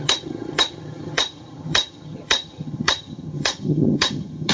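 Hand hammer striking a hot steel knife blade forged from rebar on an anvil, in a steady rhythm of about two blows a second. Each blow rings with a bright metallic clang.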